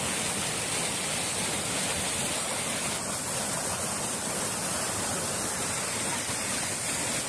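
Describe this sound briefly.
Waterfall cascading down a rock slope: a steady rush of water.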